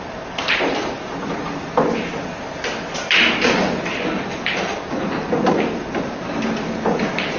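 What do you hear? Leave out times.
Pool hall room sound: indistinct background voices with occasional sharp knocks and taps.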